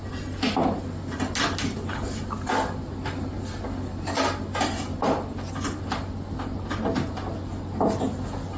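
Scattered light clicks and knocks as a toaster is set down on a hard acrylic base plate and its power cord and plug are handled against the metal bracket and countertop. The sharpest clicks come about two and a half seconds in and again near the end.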